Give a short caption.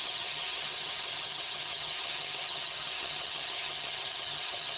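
Belt grinder running, its abrasive belt sanding the edge of a 2.4 mm Kydex sheath held against it with a steel template screwed on. The noise is steady and loud.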